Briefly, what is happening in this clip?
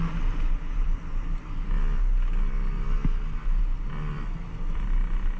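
Dirt bike engine being ridden hard, its pitch climbing and dropping several times as the throttle is opened and closed through the ride.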